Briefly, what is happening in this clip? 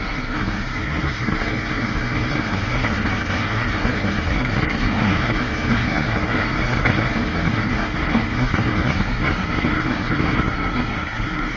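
Motorcycle riding in traffic, heard from the rider's seat: engine running under the rush of wind and road noise.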